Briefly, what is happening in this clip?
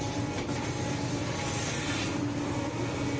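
Sumitomo 490 crawler excavator's diesel engine and hydraulics running steadily under digging load, heard from the cab, with a steady whine over a deep rumble. Scattered clunks and scrapes come from the bucket working soil and stones.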